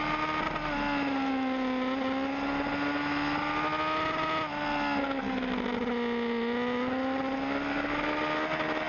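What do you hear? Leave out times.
Yamaha R1 sportbike's inline-four engine running hard at high revs, heard onboard.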